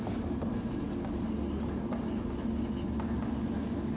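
Marker pen writing on a whiteboard in a series of short faint strokes, over a low steady hum.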